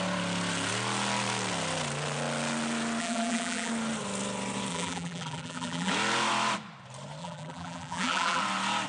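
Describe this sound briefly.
Monster truck engines revving hard, their pitch rising and falling again and again as the trucks spin and drive across dirt, with several sudden drops and jumps in loudness.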